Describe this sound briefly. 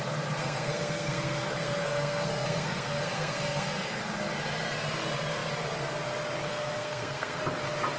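Hitachi compact excavator's diesel engine running steadily as it digs.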